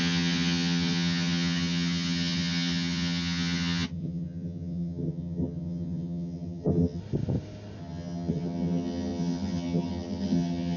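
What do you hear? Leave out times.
Case IH Farmall 115U Pro tractor running a Kuhn FC 313 disc mower conditioner while mowing: a steady engine and mower hum.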